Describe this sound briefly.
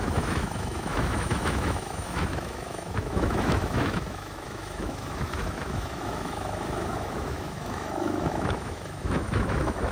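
Helicopter's turbine engines and main rotor running on the ground, a steady whine and rotor drone.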